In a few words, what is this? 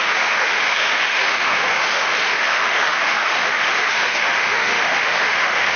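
audience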